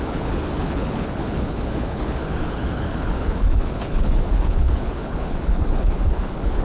dale, Piramida, Slovenia - distant creaks
winds and creaking trees from afar
Podravska, Vzhodna Slovenija, Slovenija